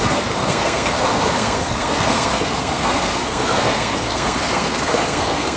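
Fountain water splashing steadily: many jets falling back into the pool and water spilling over a granite rim into the basin below.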